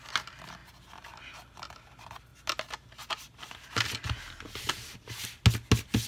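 Hands handling a glued cardstock cutout: paper rustling and scraping with small ticks. A few dull thumps come about three and a half and five and a half seconds in, as palms press the layers down flat against the table.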